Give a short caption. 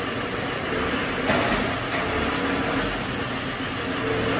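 Doosan wheeled excavator's diesel engine running steadily while its hydraulics work a 360° rotating grapple, with a humming tone that comes and goes.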